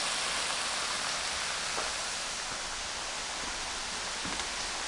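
Small waterfall, where the dammed creek spills over a stone wall onto rocks, giving a steady rushing splash.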